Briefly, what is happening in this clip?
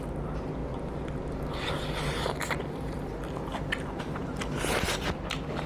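Close-up mouth sounds of eating by hand: chewing and lip-smacking on pork curry and rice, many short wet clicks, over a steady low background hum.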